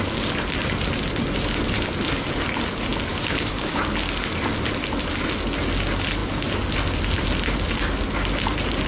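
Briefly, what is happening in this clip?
Steady tropical rain falling on rainforest foliage, with many individual drops striking close by as separate sharp taps over the even hiss of the downpour.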